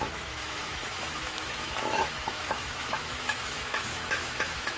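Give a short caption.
Mixed vegetables sizzling in a non-stick pan while a wooden spatula stirs them, with frequent short knocks and scrapes of the spatula against the pan.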